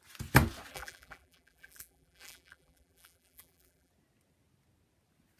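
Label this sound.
scissors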